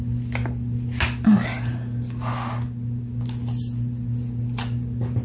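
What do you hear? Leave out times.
Stickers and paper being handled on a spiral-bound planner: a handful of small sharp clicks and taps and a few brief rustles as sticker pieces are peeled off their sheet and pressed onto the page, over a steady low hum.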